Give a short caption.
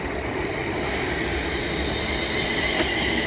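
Class 350 Desiro electric multiple unit departing past the platform: rumble of wheels on rail under a steady high-pitched electric whine.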